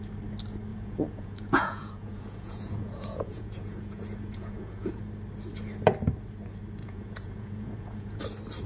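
Mouth sounds of a man eating boiled lamb head meat by hand: about eight short, scattered chewing smacks and clicks, the loudest about one and a half seconds in, over a steady low hum.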